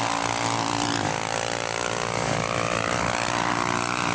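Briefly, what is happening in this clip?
Several sport quad (ATV) engines running under load on a dune climb, their pitch rising and falling as the riders work the throttle.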